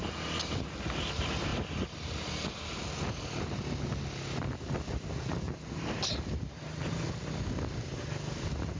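Road vehicle engines running steadily at speed, a low drone with wind rushing over the microphone, while closely following an intercity bus. A brief high-pitched sound cuts in about six seconds in.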